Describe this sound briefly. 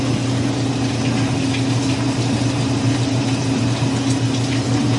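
Top-loading washing machine running with a steady low hum.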